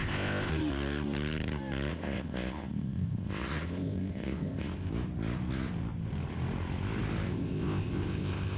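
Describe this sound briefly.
Dirt bikes climbing a steep dirt trail one after another, each engine revving up and down loudly as it passes close by.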